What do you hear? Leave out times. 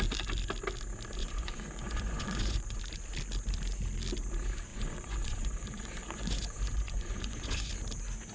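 Mountain bike rolling slowly along a dirt singletrack: tyres crunching on the trail and loose parts of the bike rattling and clicking over bumps, over a steady low rumble.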